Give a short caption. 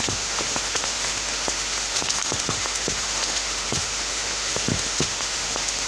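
Rain falling on forest foliage: a steady high hiss with irregular close drops ticking through it.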